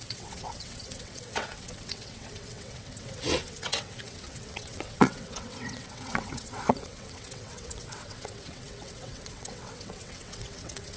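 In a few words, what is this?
frying meat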